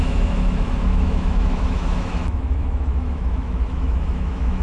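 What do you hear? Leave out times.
Steady low rumble of road traffic with a vehicle engine humming.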